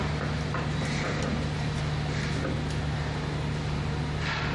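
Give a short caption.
Light clicks and taps from wires and fingers working the screw terminals of a rotary changeover switch, irregular and scattered, over a steady low hum.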